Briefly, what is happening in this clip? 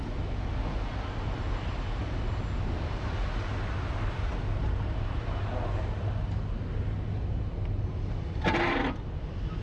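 Steady low rumble of road traffic.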